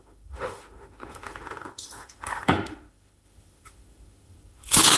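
Hands squeezing and rubbing a slime-filled rubber balloon, with soft squeaks and rustles and a sharp click. About five seconds in comes a loud, sudden snip as scissors cut the balloon's neck.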